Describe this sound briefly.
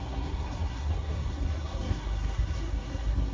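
Union Pacific diesel locomotive's horn sounding for the grade crossing.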